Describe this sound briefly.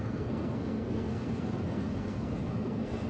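Intermodal freight train's double-stack well cars and trailer cars rolling past: a steady rumble of steel wheels on rail, with irregular clicks and clacks as wheels cross rail joints and a few brief wheel squeals.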